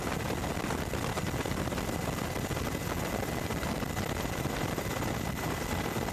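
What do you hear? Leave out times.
Steady helicopter noise, rotor and turbine running at a constant level, with a thin high whine held under it.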